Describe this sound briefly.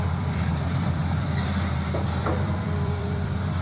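Hitachi Zaxis 200 excavator's diesel engine running with a steady low drone and a faint whine above it while its log grapple loads rubberwood logs onto a lorry.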